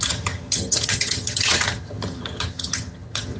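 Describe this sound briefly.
Foil trading-card booster pack being pried and torn open by hand.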